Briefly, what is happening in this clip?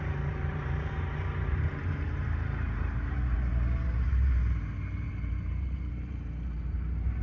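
Off-road buggy engine revving hard under load in soft sand.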